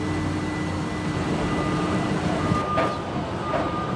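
Steady low hum with a whine from a parked McDonnell Douglas MD-11 airliner, heard from inside the cabin. About three seconds in, the sound changes abruptly to a quieter hum with a thinner whine that comes and goes.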